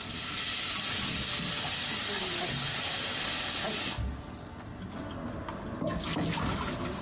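Kitchen tap running into the sink for about four seconds, then shut off. A few sharp knocks follow as a frying pan is handled.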